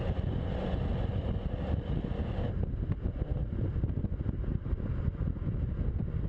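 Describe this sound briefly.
Exhaust of an MTM-tuned Audi Q3 with a 2.0 TFSI turbocharged four-cylinder engine, heard right at the tailpipes while driving. The engine note rises and falls several times as the car pulls, over steady road and wind noise.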